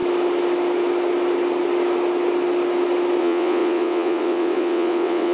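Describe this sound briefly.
JR West 115 series EMU Kumoha 115-1507 standing with its onboard equipment just started up, giving a steady high-pitched hum over its idling machinery noise.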